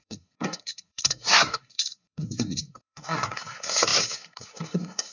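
Plastic shrink wrap being picked at, torn and crinkled off a sealed trading card hobby box: irregular crackling and rustling in short bursts with brief pauses.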